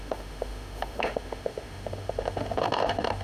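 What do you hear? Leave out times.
Rustling and scratching.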